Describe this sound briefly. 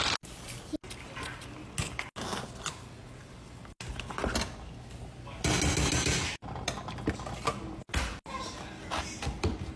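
Kitchen prep sounds in quick cuts.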